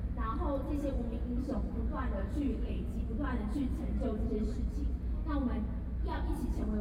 Taipei, Taiwan - Protest
Protest against nuclear power, Zoom H4n+ Soundman OKM II, Best with Headphone( SoundMap20130526- 8)
中正區 (Zhongzheng), 台北市 (Taipei City), 中華民國, May 2013